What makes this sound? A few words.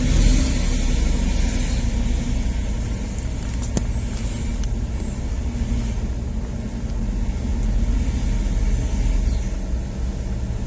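dump truck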